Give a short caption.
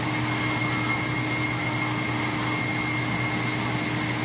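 Cordless electric leaf blower running steadily, a strong rush of air with a constant whine, blowing dust out of a vacuum cleaner's dust cup and filter.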